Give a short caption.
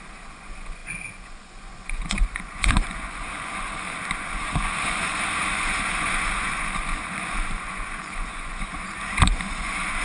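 Specialized Stumpjumper FSR full-suspension mountain bike riding fast down a gravel forest trail: a steady rush of tyre-on-gravel noise and wind.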